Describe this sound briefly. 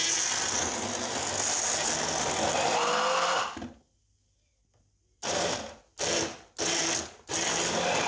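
Philips electric stick blender running in a tall beaker, puréeing tomatoes and vegetables for a chilli sauce. It starts with three short bursts.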